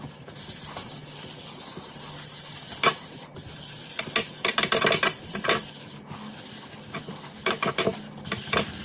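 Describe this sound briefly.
A wet dish sponge scrubbing Comet bleach cleanser powder over a porcelain sink: steady, gritty rubbing strokes.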